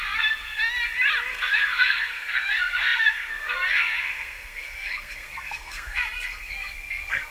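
A group of coyotes yipping and howling together: a dense chorus of wavering, high-pitched calls that grows fainter in the second half.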